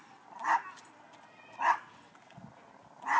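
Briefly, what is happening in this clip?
A dog barking: five short, sharp barks at uneven intervals.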